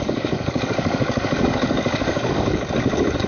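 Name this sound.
engine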